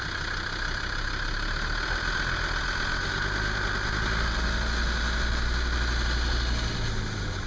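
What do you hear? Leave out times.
Land Rover Defender 90 TD5's five-cylinder turbodiesel engine running at low speed, heard close up from the bonnet.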